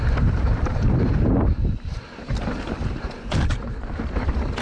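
Wind buffeting the action camera's microphone over the noise of a mountain bike rolling on a rocky dirt trail, louder for the first two seconds. A sharp knock comes about three and a half seconds in.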